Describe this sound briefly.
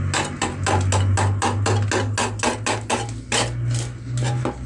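Hand tool chipping and scraping out old mortar around a terrace floor drain.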